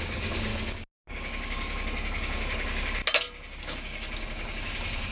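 John Deere 4020 tractor's six-cylinder engine running steadily with a mechanical clatter. The sound drops out completely for a moment about a second in, and a single sharp metal clank rings out about three seconds in.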